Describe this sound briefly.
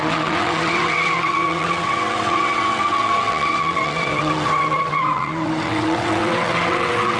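Car doing a burnout: engine held at high revs with the tyres squealing steadily.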